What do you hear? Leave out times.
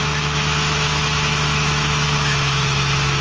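Diesel tractor engines running at steady revs, a constant low hum with no change in pitch.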